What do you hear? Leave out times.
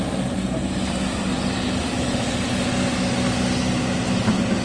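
Kobelco hydraulic excavator's diesel engine running steadily as the machine digs mud.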